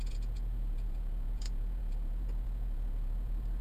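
BMW E70 X5 diesel idling: a steady low engine drone heard inside the cabin, with a few faint clicks from the iDrive controller being turned to zoom the map.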